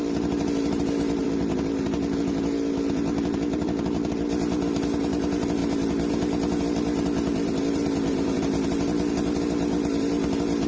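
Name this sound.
chainsaw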